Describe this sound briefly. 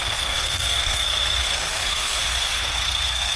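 An insect trilling steadily on one high pitch, with two brief breaks, over a steady hiss.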